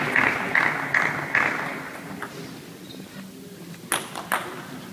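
Table tennis ball bouncing, a run of sharp pinging bounces about 0.4 s apart that fade away over the first second and a half as the ball dies out after the rally. After a lull, two more ball taps come about four seconds in.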